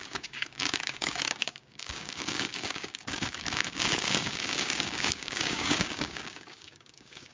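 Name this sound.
foil wrapper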